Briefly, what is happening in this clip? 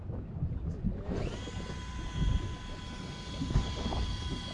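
Electric fishing reel's motor winding in line with a steady whine.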